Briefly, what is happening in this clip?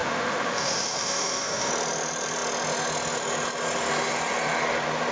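Wood lathe running, its motor giving a steady hum, while a bowl gouge cuts the outside of a spinning Siberian elm bowl with a rasping, scraping sound that swells and eases as the tool is worked.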